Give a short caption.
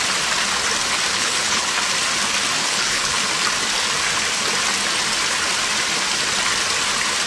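Steady rush of running water from a stream.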